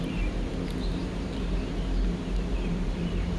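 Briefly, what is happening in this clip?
Birds chirping over a steady low drone.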